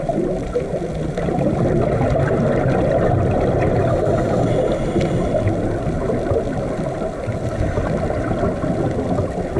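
Steady low rushing of water picked up by a camera underwater, even throughout with no distinct clicks, bubbles or calls.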